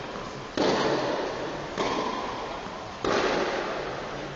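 Tennis rally on clay: four racket strokes on the ball, about one every second and a quarter, alternating louder and fainter, each ringing out in the echo of the hall.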